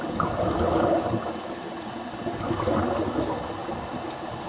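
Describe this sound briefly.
Scuba diver's breathing through a regulator underwater.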